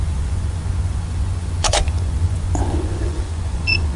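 Canon DSLR shutter firing once about two seconds in: a quick double click of the mirror and shutter, over a faint low hum.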